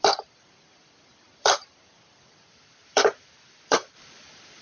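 Hammer blows on a steel drift rod driving a worn 6301 front wheel bearing out of a Hero Splendor Plus alloy wheel hub: four sharp knocks, the last two closer together, the last one knocking the bearing free.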